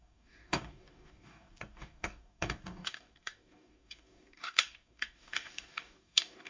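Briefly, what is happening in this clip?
Metal clicks, clinks and knocks as brake shoes and their return springs are worked off a motorcycle drum-brake backing plate and the parts are set down on a steel workbench.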